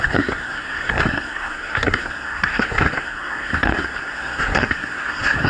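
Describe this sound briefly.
Kick scooter rolling fast over a gravel track, a steady rushing crunch of tyres on gravel.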